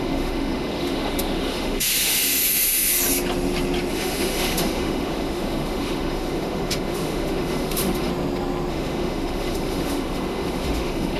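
Cabin sound of a 115-series electric train: a steady hum holding one even tone, with a short, loud burst of air hissing about one and a half seconds in and a few light clicks later on.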